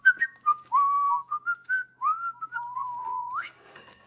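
A man whistling a short, wandering tune that ends on a quick upward slide.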